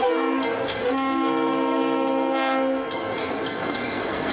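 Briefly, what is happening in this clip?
Pennsylvania Railroad GP9 diesel locomotive approaching with its EMD 567 engine running, growing louder.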